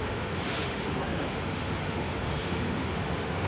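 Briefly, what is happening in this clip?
Several short, high, slightly falling bird chirps over a steady low outdoor background.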